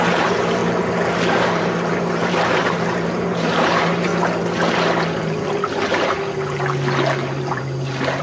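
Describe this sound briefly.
Personal watercraft (jet ski) engine running at speed, with the hull slapping on the chop and spray hissing in repeated splashes.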